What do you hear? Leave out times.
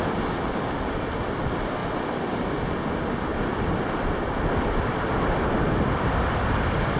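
Steady rushing noise of river water, with wind buffeting the microphone.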